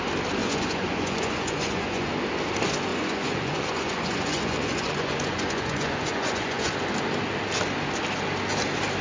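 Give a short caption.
Hands pressing and flexing a sheet of expanded polystyrene foam along freshly hot-wire-cut letters, giving small irregular crackles and squeaks of foam rubbing on foam, over a steady low background hum.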